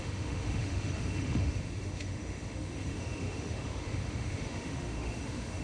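Steady low mechanical rumble of machinery running in the background, with a faint steady high whine over it and a faint click about one and a half seconds in.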